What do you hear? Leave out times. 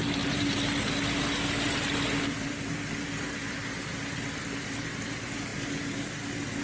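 A car engine idling steadily.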